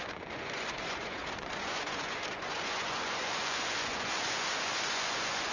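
Loud, steady rush of wind and propeller noise on the camera mounted aboard an E-flite Apprentice RC plane in flight.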